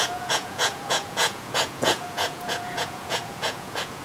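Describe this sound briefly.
A European hedgehog's courtship huffing.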